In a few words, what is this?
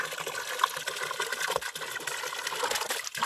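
fountain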